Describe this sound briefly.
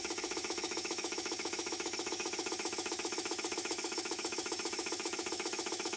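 Vintage Doll toy steam engine running on compressed air.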